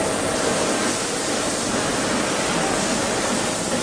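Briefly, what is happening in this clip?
Steady machinery noise in a machine shop: a constant hum and hiss with faint steady tones.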